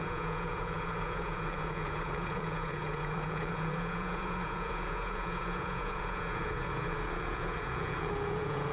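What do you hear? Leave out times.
IMCA Sport Mod race car engines running hard at a dirt track: a loud, continuous drone.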